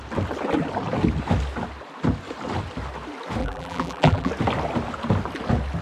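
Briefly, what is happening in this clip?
Water splashing and sloshing around a small paddled boat on a river.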